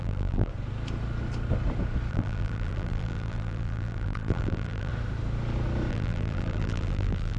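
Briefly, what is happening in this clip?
Motor vehicle engine running under way, with wind buffeting the microphone.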